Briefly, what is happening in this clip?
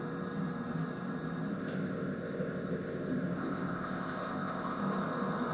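HO scale model freight train running past.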